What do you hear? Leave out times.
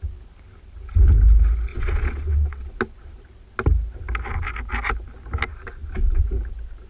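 Water sloshing and splashing against a paddle ski's hull.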